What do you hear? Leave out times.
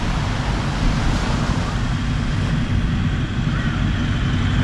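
A four-wheel drive driving past on beach sand.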